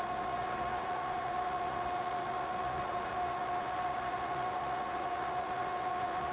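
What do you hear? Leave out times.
Motor and propeller of a radio-controlled airplane, heard from its onboard camera during flight.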